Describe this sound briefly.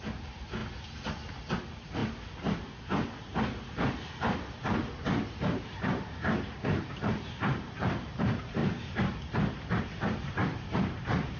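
Steam locomotive working hard as it approaches with its train, its exhaust beats growing steadily louder and slightly quicker.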